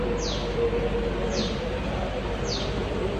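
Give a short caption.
A bird calling.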